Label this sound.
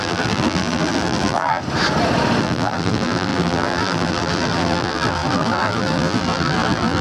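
go-kart engine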